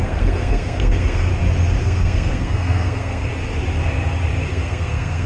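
Steady low rumble picked up by a head-mounted action camera's microphone as the player moves and crouches, easing a little once the camera settles, with one faint click about a second in.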